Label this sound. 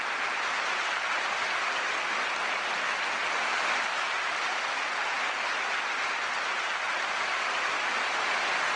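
crowd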